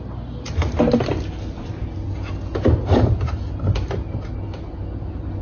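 Plastic lid, panel and dispenser parts of a top-load washing machine being handled, giving several light knocks and clicks over a low background.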